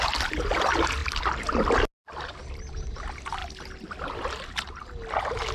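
Kayak paddle strokes in calm creek water: the blades dipping and splashing, water trickling off them. It cuts out abruptly about one and a half seconds in and resumes more quietly.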